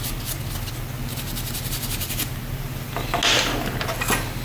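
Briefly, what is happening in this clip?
Light scratching and small clicks from handling iPhone 5 repair parts: a brush worked over the metal back plate of the removed display assembly, with a quick run of fine ticks.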